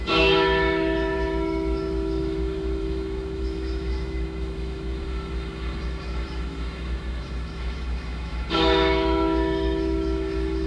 Borbeck - Mitte, Essen, Deutschland - essen, dionysus church, 12 o clock bells
An der Dionysuskirche in Essen Borbeck. Der Klang des Läuten der 12 Uhr Glocken an einem leicht windigem Frühlingstag.
At zje Dionysus church in Eseen Borbeck. The sound of the 12o clock bells at a mild windy sprind day.
Projekt - Stadtklang//: Hörorte - topographic field recordings and social ambiences
14 May, 12:00